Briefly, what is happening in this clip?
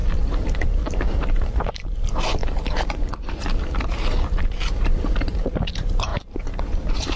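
Close-miked eating: a person chewing and biting mouthfuls of rice, with many small wet clicks and crunches, and a metal spoon scraping a plastic takeaway container.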